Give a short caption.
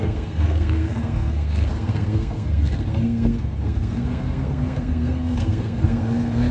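Drag-racing car engine running loud and lumpy at the starting line.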